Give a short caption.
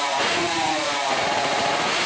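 Motorcycle engine revving over and over, its pitch climbing and dropping with each blip of the throttle.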